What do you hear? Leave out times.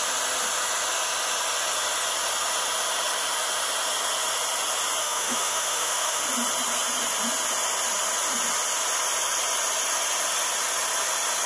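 X-Carve desktop CNC router spindle running steadily while a 1/8-inch end mill cuts a contour through 2 mm aluminium sheet, an even high hiss.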